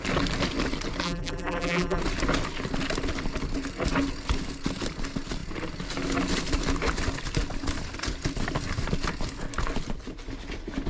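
Mountain bike ridden over a leaf-covered, rooty trail: tyres crunching through leaves, with a constant clatter of clicks and rattles from the bike on rough ground. It eases off a little near the end.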